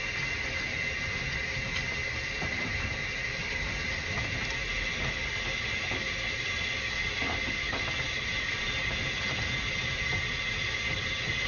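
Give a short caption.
1915 Orenstein & Koppel steam tram locomotive running slowly along the track: a steady, uneven rumble of wheels on rail, with a steady high-pitched tone on top and a few faint knocks.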